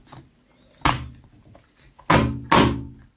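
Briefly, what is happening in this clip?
Hard plastic parts of a toy kitchen playset being handled and fitted together: scattered clicks and knocks with scraping and rubbing between them.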